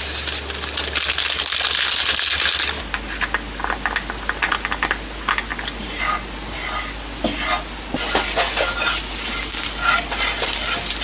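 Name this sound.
pouring liquid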